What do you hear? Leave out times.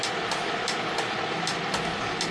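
Button clicks on an Epson PictureMate compact photo printer's control panel as the photos are stepped through.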